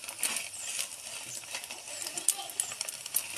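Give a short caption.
A roti sizzling and crackling in oil on a hot tawa.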